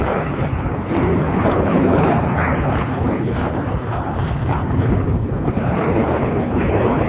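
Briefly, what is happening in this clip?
Jet noise from Sukhoi fighters flying an aerobatic display overhead.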